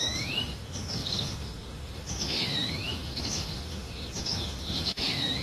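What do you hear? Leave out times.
Finches singing faintly.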